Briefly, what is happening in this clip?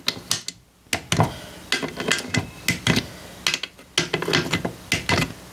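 Socket ratchet clicking in short, irregular runs as bolts on the engine's crankcase cover are turned in, with the odd clink of metal parts.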